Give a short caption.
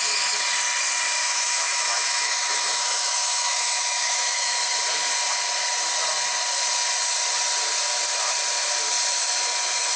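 Electric motor and rotor drive of a large Vario SA-341/342 Gazelle scale model helicopter, with a 2.36 m rotor, running at a steady high-pitched whine as the model lifts off and hovers.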